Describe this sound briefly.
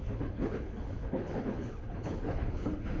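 KRL Commuter Line electric train running along the track: a steady low rumble with many short clicks of the wheels over the rails.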